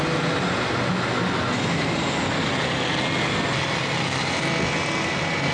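Steady road traffic noise: vehicle engines and tyres running, with a low hum.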